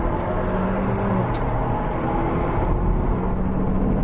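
Car engine and road noise heard from inside the cabin while driving on a highway: a steady low rumble and tyre hiss with a droning engine note that comes and goes.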